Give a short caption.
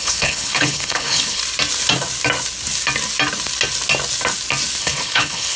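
Sliced red onions sizzling in hot oil in a stainless steel pot.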